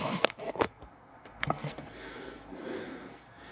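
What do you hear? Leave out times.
Scattered clicks and light handling knocks as fingers press the buttons of a cab-mounted CB radio, over a faint steady hiss.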